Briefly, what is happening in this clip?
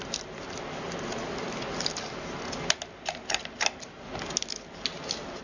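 35mm film tape splicer being worked by hand: a run of small, irregular clicks and snaps over a faint steady hum.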